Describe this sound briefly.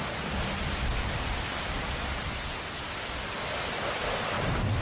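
Heavy rain falling in a steady hiss, with deep rolling thunder.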